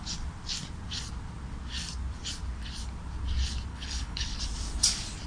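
A marker colouring in short scratchy strokes, about two a second, with one louder scrape near the end.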